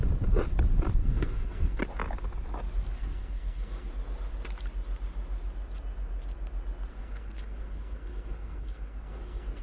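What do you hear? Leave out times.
Boots shifting and scraping on wet sand beside a dug hole, with clicks and knocks from the sand scoop and detector being handled.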